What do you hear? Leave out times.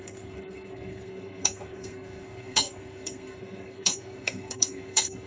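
Knife blade clicking against a ceramic plate while cutting fried fish into small pieces: sharp, irregular clinks, sometimes two or three close together, over a steady low hum.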